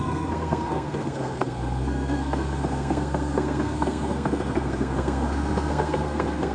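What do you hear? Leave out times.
CAT D6R XL bulldozer's diesel engine running under load as the machine backs up, with a steady stream of clanks and knocks from its steel tracks.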